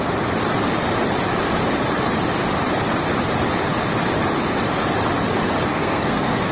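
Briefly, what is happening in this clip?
Steady rushing of water pouring over a stepped cascade and churning through rocky rapids below a waterfall.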